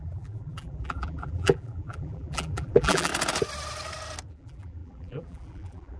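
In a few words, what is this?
cordless driver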